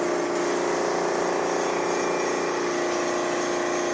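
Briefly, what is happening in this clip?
Aerosol spray paint can hissing steadily as it lays down black outline paint, starting suddenly.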